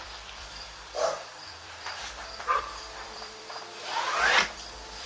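Pen drawing a line along a yardstick on a vinyl sheet: a few short strokes, then a longer, louder stroke rising in pitch about four seconds in.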